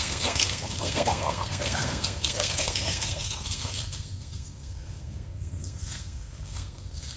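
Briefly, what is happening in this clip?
Spaniel panting rapidly.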